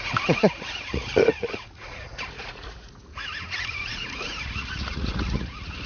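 Baitcasting fishing reel whirring as line is reeled in, then whirring again about three and a half seconds in as the lure is cast out. A low rumble of wind on the microphone runs underneath.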